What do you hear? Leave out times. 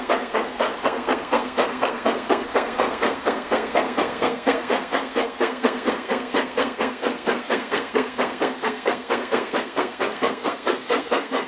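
Steam locomotive working under steam.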